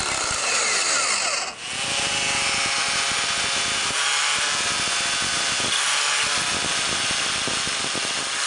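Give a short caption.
JCB corded hammer drill with an 8 mm masonry bit boring through a timber post into a concrete block wall, running steadily.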